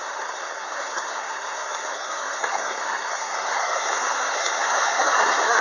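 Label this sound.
river water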